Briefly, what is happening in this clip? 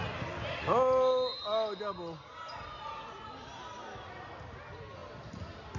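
A basketball game on a hardwood gym court: a ball bouncing on the floor and players running, with voices from players and spectators. The sound echoes in the large hall.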